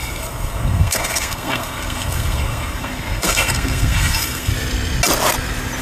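Three sharp strikes about two seconds apart, each ringing briefly, over a faint steady hum.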